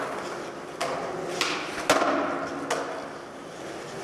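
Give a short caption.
Skateboard wheels rolling on a smooth, hard hallway floor.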